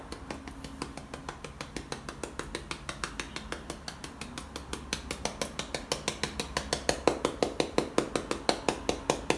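Stiff bristle brush dabbing acrylic paint onto canvas in quick repeated taps, about five or six a second, which grow louder from about halfway through.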